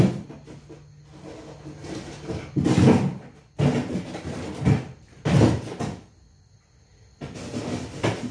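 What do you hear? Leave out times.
Rummaging in an under-counter fridge for vegetables: the door and its drawers knock and slide.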